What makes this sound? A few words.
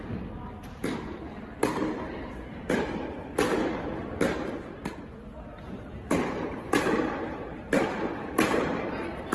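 tennis ball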